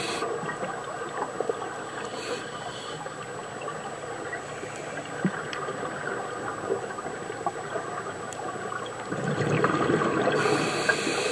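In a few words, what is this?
scuba breathing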